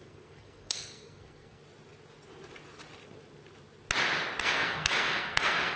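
A folding knife's blade clicks sharply once about half a second in as it snaps open and locks. About three and a half seconds in come four hard knocks about half a second apart amid harsh noise, as the knife is struck against a taped wooden board, a spine-whack test of its titanium frame lock.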